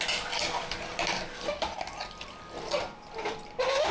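A metal spoon stirring chunks of raw chicken and potato in a metal pressure cooker pot, with repeated scraping and clanking against the pot's sides.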